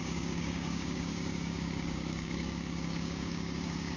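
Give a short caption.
Several walk-behind power trowels with small petrol engines running steadily while their rotating blades smooth a freshly poured concrete slab. The engine note holds a constant pitch throughout.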